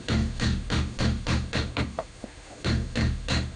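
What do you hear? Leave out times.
A wood chisel driven into timber by rapid blows on its handle, chopping out a mortise.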